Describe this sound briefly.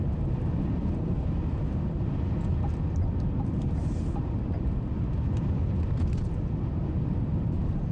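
Steady low rumble of a car driving at highway speed on a snow-covered road: continuous tyre and road noise with the engine underneath.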